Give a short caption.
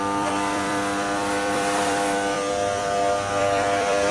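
Corded electric hair clippers buzzing steadily as they shave a man's head. The buzz gets rougher in several short stretches as the blades pass through hair.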